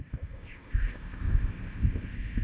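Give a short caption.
Fire truck's diesel engine running close by, a steady low rumble, with a few sharp knocks from tools and the gate being handled.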